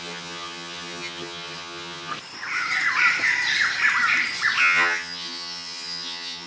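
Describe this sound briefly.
Jungle birds singing in repeated trilling phrases over a steady high tone.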